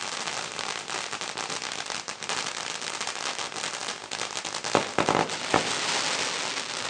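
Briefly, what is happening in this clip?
Xplode Hot Spot firework battery with spark-fountain effects burning.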